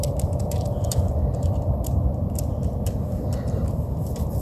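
Steady low industrial roar from a casting plant's equipment, with a faint held tone above the rumble and scattered light ticks; the roar is one the recorder puts down to failing equipment.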